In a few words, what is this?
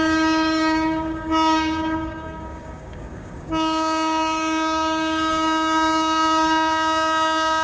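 train horn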